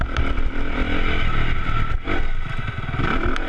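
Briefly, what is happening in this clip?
Honda CRF250R dirt bike's four-stroke single-cylinder engine being ridden hard, revving up and easing off again and again, with frequent knocks and rattles from the bike over the rough track.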